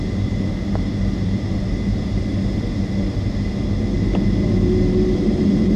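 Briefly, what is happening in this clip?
Cabin noise beside the wing of a Boeing 757-200 as its Rolls-Royce RB211 engines spool up to takeoff thrust.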